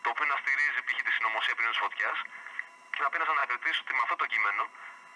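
Speech only: a voice talking in a radio broadcast, in three stretches with short pauses between them.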